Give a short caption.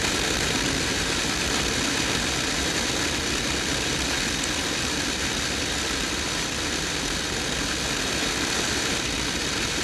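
Motorcycle engine running at a steady cruise, mixed with steady wind and road rush over the microphone.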